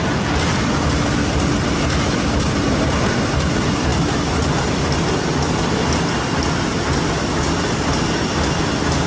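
Meccanotecnica Aster 180 automatic book-sewing machine running: a steady mechanical clatter with fast, regular light clicks.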